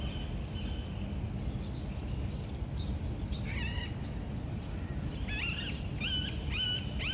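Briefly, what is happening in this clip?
A flock of mynas calling: scattered harsh chattering calls and a few drawn-out whistled notes.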